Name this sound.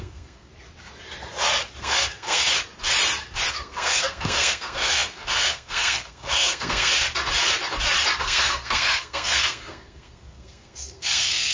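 scrubbing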